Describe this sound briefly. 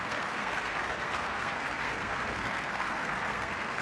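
Audience applauding steadily in an ice arena.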